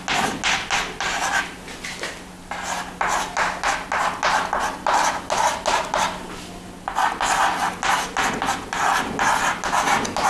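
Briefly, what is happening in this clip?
Chalk writing on a chalkboard.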